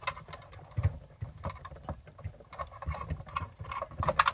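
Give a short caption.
Plastic wiring-harness connector clips on the back of a car radio clicking and rattling as fingers work at their release tabs. The clicks are small and irregular.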